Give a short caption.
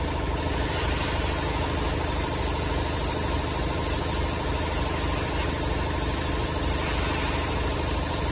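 Belt grinder running steadily while a 52100 steel knife blade is ground against its abrasive belt, with a few brief rises in the hiss. The blade's bevel is being convexed to thin the edge.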